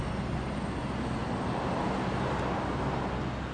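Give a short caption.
Road traffic with heavy diesel trucks.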